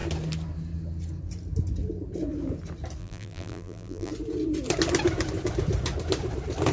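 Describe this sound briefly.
Domestic pigeons cooing continually in a loft.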